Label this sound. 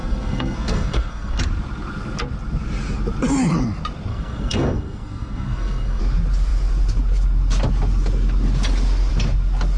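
bulldozer engine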